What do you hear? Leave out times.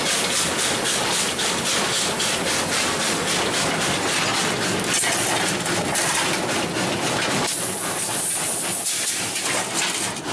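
Cab noise of a 1909 coal-fired steam locomotive under way: a steady loud din of the running engine and wheels.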